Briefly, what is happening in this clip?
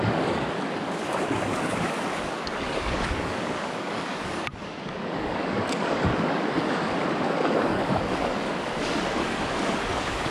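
Rushing water of shallow, rocky river rapids around a canoe, with wind on the microphone.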